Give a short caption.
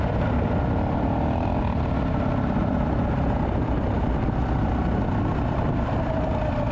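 Trailmaster Hurricane MB200X minibike's Tillotson 225 cc single-cylinder engine running at road speed under the rider.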